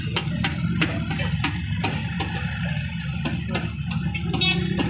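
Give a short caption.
Chicken pieces frying in masala on a large flat iron tawa, with a metal spatula working the griddle.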